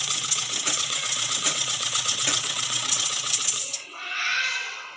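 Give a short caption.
Black domestic sewing machine running steadily, its needle mechanism clattering in fast even ticks as it stitches fabric.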